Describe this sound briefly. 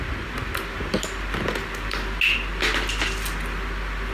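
Scattered small clicks, taps and knocks of makeup palettes and tools being handled, over a steady background hiss.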